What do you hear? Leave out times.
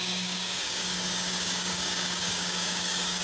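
CNC router spindle milling a copper-clad textolite circuit board with a fine engraving bit: a steady motor hum under a high cutting hiss.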